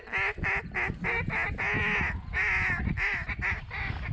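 A fast run of loud duck quacks, about a dozen in a row, with one longer drawn-out quack near the middle.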